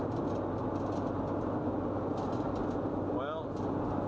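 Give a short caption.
Steady road and wind noise inside a moving car's closed cabin, with a low, even engine hum underneath.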